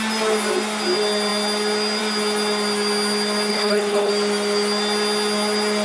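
Electric random orbit sander running steadily against oak plywood, sanding the edges flush: a steady motor hum over a hiss.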